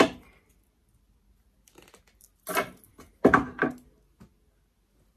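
Handling noise from wiring a young yew bonsai: four short rustling scrapes as the branches and bonsai wire are worked by hand, one at the very start and three close together about three to four seconds in.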